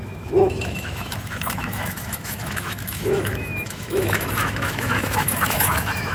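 Dogs play-fighting, with three short, low barks about half a second, three and four seconds in, a brief whine, and a patter of small clicks in the second half.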